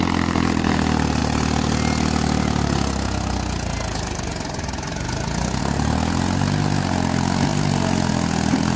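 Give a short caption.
Sonalika DI 750 tractor's diesel engine running under load as it hauls a trolley heaped with soil through rough, muddy ground.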